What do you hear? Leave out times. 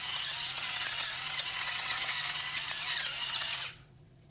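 Electric pepper grinder running, grinding peppercorns in two long steady stretches with a short pause between, a whirring motor tone wavering under the grinding.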